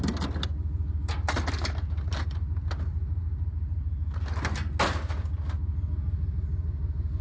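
Truck engine running with a steady low drone, with short clusters of rattling knocks and clunks several times over it.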